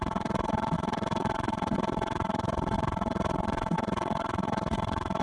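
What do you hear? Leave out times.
A steady, unchanging drone made of several fixed tones, holding the same pitch and level throughout.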